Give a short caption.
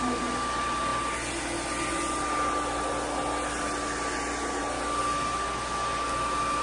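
Handheld hair dryer blowing steadily, with a high steady motor whine over the rush of air.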